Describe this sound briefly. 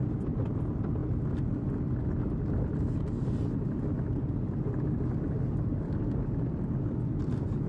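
Inside the cabin of a vehicle driving slowly over a dirt road: a steady low rumble of engine and tyres, with scattered light clicks and rattles.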